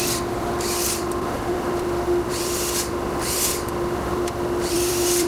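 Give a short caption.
A woodshop power tool runs with a steady hum.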